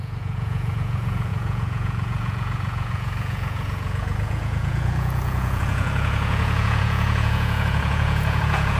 recorded june 30th, 2008.
project: "hasenbrot - a private sound diary"
Ruppichteroth, Germany